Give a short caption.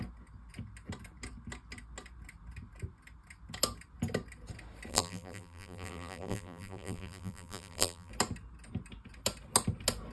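Antique Waterbury single-bell alarm clock being handled and fiddled with.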